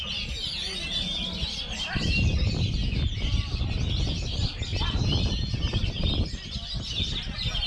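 Many caged oriental magpie-robins (kacer) singing at once, a dense, continuous overlapping chatter of whistles and trills, over a low rumble.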